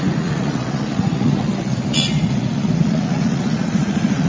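Motorcycle traffic on a street: small engines running in a steady, pulsing low drone. A short hiss comes about two seconds in.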